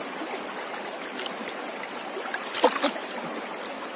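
Shallow river water running over rocks, with a hand sloshing in the water as it feels around behind a stone. A brief louder splash comes about three seconds in.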